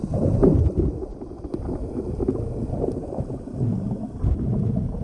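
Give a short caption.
Muffled underwater water noise from a microphone below the surface.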